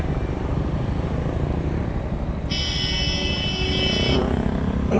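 Idling motorcycle engine and the rumble of city traffic at a stop. In the middle a high, steady horn sounds for about a second and a half, and near the end a passing engine's note falls quickly.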